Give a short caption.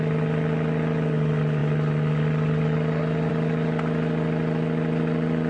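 Trawler's engine running with a steady, unchanging drone.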